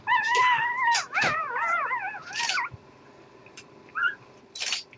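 Dog whining in high, wavering tones, a near-continuous run of whines for the first three seconds and one short whine later, mixed with a few short breathy puffs.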